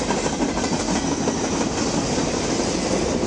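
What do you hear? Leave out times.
Freight train of flatcars loaded with steel trash containers rolling past close by: a steady, loud rumble and clatter of steel wheels on the rails.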